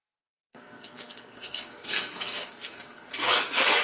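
A sheet of wax paper rustling and crinkling as it is handled and lifted, in several swishing bursts that start about a second in, the loudest just before the end.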